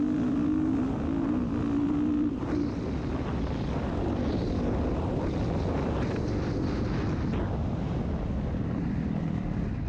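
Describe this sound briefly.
Motocross dirt bike engine running hard under changing throttle, its note dropping away briefly several times as the throttle is shut and picked up again. Heard close from a camera on the bike, with wind rush over the microphone.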